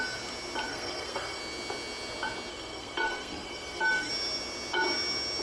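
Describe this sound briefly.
Wooden spatula tapping and knocking against a frying pan while egg is stirred: a string of light, uneven taps, each with a brief ring.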